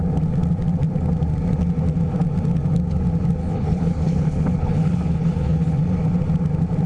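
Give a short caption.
Steady low rumble of riding a bicycle with an action camera: wind on the microphone and road vibration, with car traffic passing alongside.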